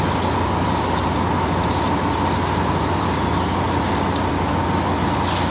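Steady low machinery hum with a faint constant whine, from the large steel-hulled ship alongside, its engines or generators running.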